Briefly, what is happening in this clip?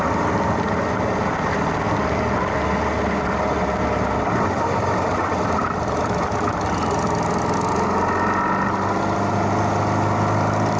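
Many motorcycle engines running together in a steady, dense rumble, their pitches drifting up and down as throttles open and close.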